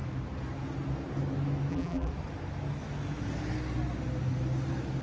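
Busy city street traffic with a steady low engine hum from a nearby vehicle, mixed with the voices of people passing.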